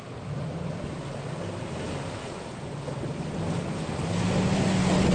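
Mitsubishi Montero SUV's engine running at low speed as it wades through a shallow creek, with its tyres pushing and splashing water. The sound grows louder as it approaches and passes close by, with the biggest splash near the end.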